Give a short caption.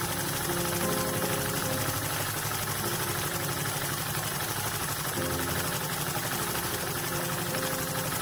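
Loncin 125 motorcycle's single-cylinder four-stroke engine idling steadily.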